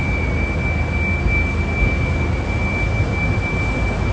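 A single steady high-pitched tone holds at one pitch over a low, even background rumble.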